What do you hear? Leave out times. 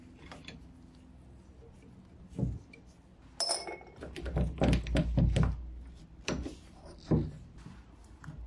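Metal parts of an old hand drill being handled and worked on a wooden bench during disassembly: irregular clinks, scrapes and knocks.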